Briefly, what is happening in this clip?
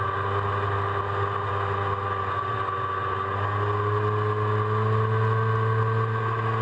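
Jet ski engine running at speed close to the microphone: a steady drone that steps up and down in pitch several times as the throttle changes.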